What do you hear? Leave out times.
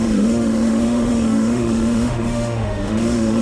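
Suzuki RM85's 85 cc single-cylinder two-stroke engine running under way, holding a steady pitch with a few brief dips as the throttle is eased.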